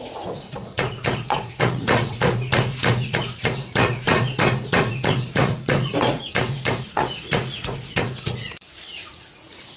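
Wooden pestle pounding lime wedges, chilies and garlic in a mortar: a steady run of knocks, about three a second, that stops shortly before the end.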